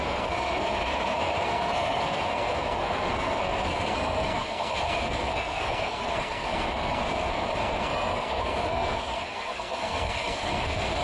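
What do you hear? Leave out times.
Indian Railways express passenger trains running past at speed, the wheels rumbling and clattering on the rails.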